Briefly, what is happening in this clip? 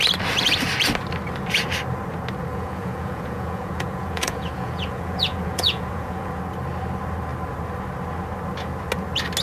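Newly hatched chicks peeping in an incubator.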